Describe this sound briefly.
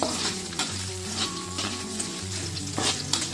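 Oil sizzling in an aluminium wok as sliced Chinese sausage and chopped garlic are stir-fried, with a metal spatula scraping and tapping against the wok in quick strokes.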